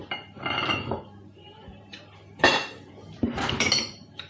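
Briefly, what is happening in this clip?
Plates and cutlery clinking and knocking against each other and the table in a series of separate sharp clinks.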